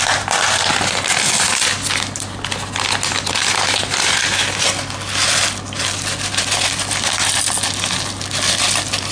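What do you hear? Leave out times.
Crinkling and rustling of a seasoning packet being handled and opened, with its powder shaken out into the pot, over a steady low hum.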